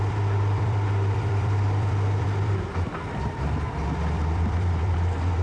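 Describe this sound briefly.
Heavy diesel engine of a Komatsu D65E crawler bulldozer working under load as it pushes rock.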